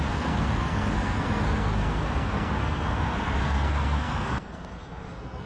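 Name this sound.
traffic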